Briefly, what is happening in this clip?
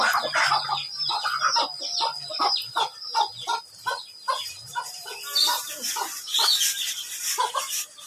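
Chickens clucking in a steady string of short, irregular clucks.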